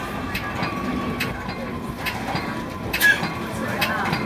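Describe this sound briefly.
Metra commuter train running, heard from inside the cab car: a steady rumble with sharp, irregular clicks from the wheels passing over rail joints and a grade crossing.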